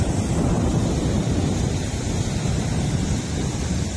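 Surf breaking and washing up a sandy beach, a steady low rush of waves, with wind buffeting the microphone.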